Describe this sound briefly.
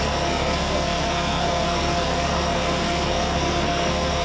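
Diamond HK36 Super Dimona motor glider's piston engine and propeller running at a steady speed.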